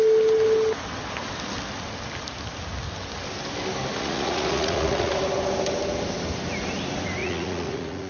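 A steady single-pitch telephone-line tone on the recorded 911 call, lasting about a second. Then a low, steady outdoor rumble like distant traffic, swelling a little in the middle.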